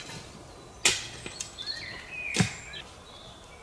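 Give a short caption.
A series of sharp, irregular knocks and cracks, a dozen or so.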